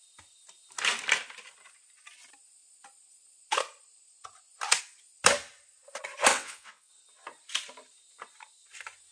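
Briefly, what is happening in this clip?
Chopping on wood: dozens of sharp, irregular knocks and cracks, some in quick runs and some single, with short pauses between. A faint, steady, high insect whine runs underneath.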